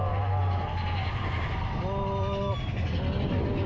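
Mine-train roller coaster running along its track with a loud low rumble, strongest in the first second, heard from a seat on the train. A high held tone sounds for under a second about two seconds in.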